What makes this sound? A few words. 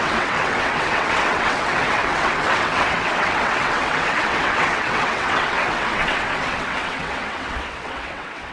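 audience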